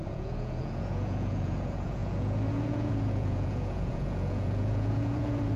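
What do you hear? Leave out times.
Volvo B9TL double-decker bus's six-cylinder diesel engine and transmission, heard inside the bus while it drives and accelerates: a steady drone whose pitch climbs slowly.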